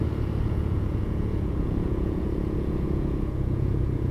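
Motorcycle engine running at a steady cruise, mixed with road and wind rumble, heard from the rider's position.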